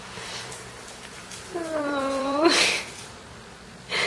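A single drawn-out vocal call about a second long, held on one pitch and lifting at the end, followed by a short breathy burst.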